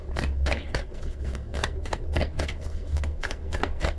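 Tarot cards being shuffled by hand: a fast, irregular run of light papery clicks and flicks.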